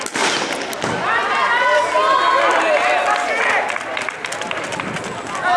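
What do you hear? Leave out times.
A starting pistol fires, a sharp crack a moment in.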